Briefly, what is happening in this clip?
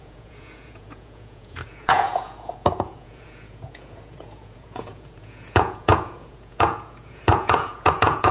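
Kitchen handling noises.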